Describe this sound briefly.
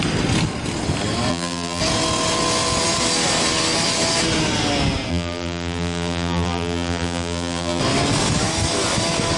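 Optare Versa single-deck bus's diesel engine idling.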